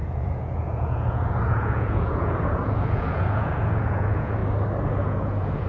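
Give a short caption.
A vehicle passing by.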